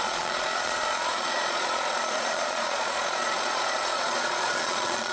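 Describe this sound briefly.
A single-disc rotary floor buffer runs steadily with its pad spinning on a hardwood floor. It makes an even machine whir with a constant whine in it.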